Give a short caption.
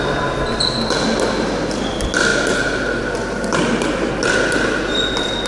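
Pickleball rally.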